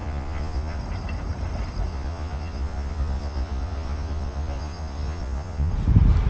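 Outdoor ambience: a steady low rumble with faint insect chirring. From about five and a half seconds in, irregular low buffeting of wind on the microphone grows louder.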